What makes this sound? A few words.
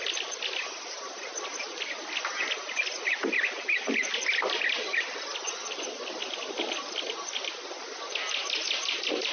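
birds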